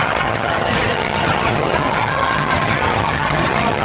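Basketball being dribbled on a hard indoor court, a few separate thuds in the second half, with voices in the background.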